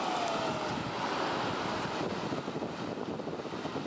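Ocean surf washing onto the shore, with wind buffeting the microphone.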